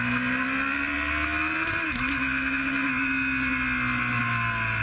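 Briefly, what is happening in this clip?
Sports motorcycle engine heard from onboard at track speed, its revs rising and falling again and again as the rider works through the gears and corners.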